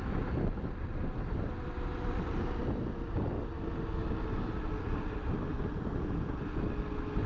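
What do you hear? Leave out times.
Honda XRE300's single-cylinder engine running under way, with steady wind rush over the microphone.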